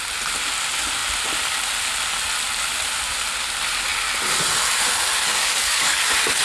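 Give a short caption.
Raw pork pieces and onion-tomato masala sizzling in a kadai.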